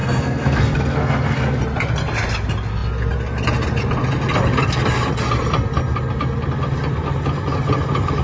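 Caterpillar D6R crawler dozer working through broken rock: its diesel engine running steadily under load while the steel tracks clank and rocks scrape and knock against the blade. A steady high whine comes in about halfway through.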